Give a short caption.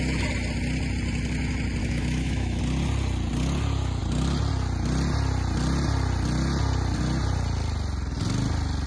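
Small petrol engine of a wing mower running with the cutting-blade clutch engaged.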